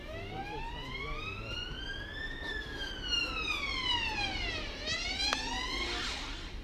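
Emergency vehicle siren wailing: one slow rise in pitch, an equally slow fall, then the start of another rise that fades out about six seconds in, over a low steady background rumble.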